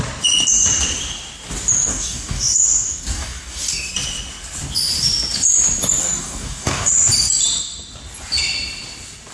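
Many short, high shoe squeaks on a hall floor from players running and turning in an indoor football game, mixed with thuds of the ball being kicked and bouncing.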